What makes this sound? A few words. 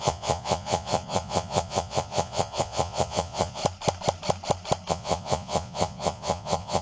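airsoft gun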